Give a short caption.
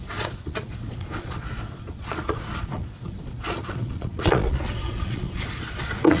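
Hands handling hoses and fittings in a car's engine bay, pulling them off and setting them aside: scattered small clicks and knocks.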